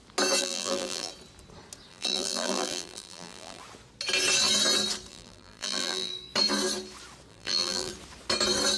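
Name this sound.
dish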